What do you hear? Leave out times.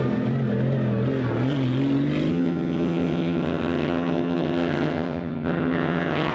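Rocket Bunny Nissan S14 drift car's engine revving hard and falling back again and again while its rear tyres squeal and skid through a drift.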